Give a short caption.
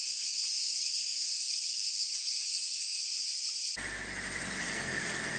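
Outdoor field ambience.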